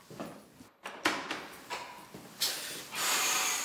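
A door being handled and opened: a sharp click about a second in, then rustling. Near the end comes a longer, louder breathy rush, fitting a startled gasp.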